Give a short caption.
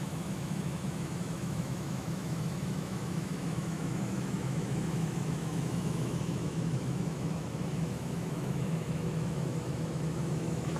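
A steady mechanical drone with a low hum, unchanging throughout, like a fan or ventilation unit running.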